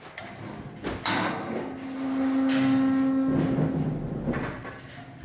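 Metal sow stalls and pen gates clanking, with a sharp knock about a second in and another near the end. In between, a steady low tone lasts about two seconds.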